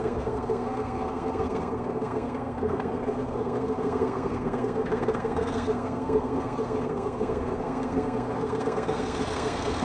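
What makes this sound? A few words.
drill press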